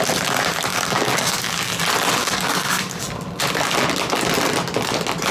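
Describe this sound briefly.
A crinkly plastic Cheetos bag being squeezed and pulled apart as it is torn open.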